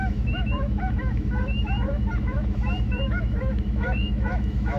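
A pack of hounds in the distance, bawling and baying on a running coyote's trail. Many voices overlap in a continuous chorus of short calls over the low hum of an idling truck.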